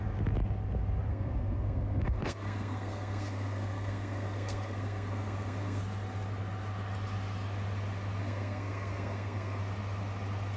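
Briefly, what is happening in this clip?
Steady low hum throughout, with bumps and knocks from the camera phone being handled.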